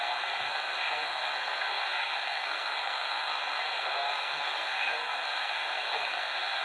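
XHDATA D-808 shortwave radio in upper-sideband mode hissing with steady shortwave static through its speaker, with only faint traces of a weak signal under the noise.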